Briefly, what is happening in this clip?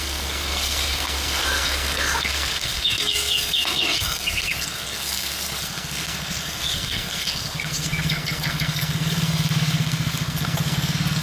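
Oil sizzling in a large black wok, with scattered clicks and scrapes of a metal slotted ladle stirring it. Birds chirp over it.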